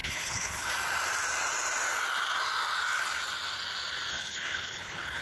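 A lowered bicycle's tyre skidding sideways across asphalt in a drift: a scrubbing noise that starts suddenly, builds for about two seconds, then eases off.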